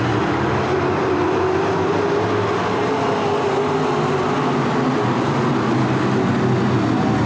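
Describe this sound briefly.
A pack of USRA B-Modified dirt-track race cars' V8 engines running hard together as the field circles the track: a loud, steady blend of engine notes that drift slightly up and down.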